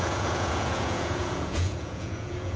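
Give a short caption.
Steady drone of a ship's engine-room machinery, with the diesel generators still running.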